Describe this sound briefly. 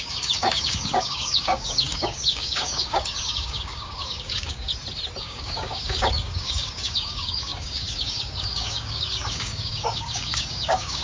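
Chickens clucking with a steady stream of short high chirps, and now and then the clink of a metal spoon on a ceramic plate.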